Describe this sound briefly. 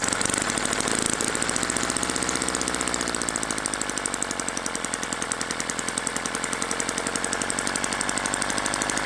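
Small Upshur opposed-twin model internal-combustion engine running on Coleman fuel, a fast steady beat whose speed rises and falls several times.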